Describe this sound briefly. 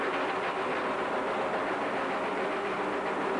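Raw black metal cassette-demo recording: distorted guitars in a dense, unbroken wall of noise, dull and muffled in the top end.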